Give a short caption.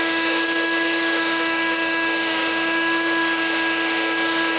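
Bullet-style personal blender grinding a jar of dry-roasted whole spices into masala powder, its motor running steadily at one pitch.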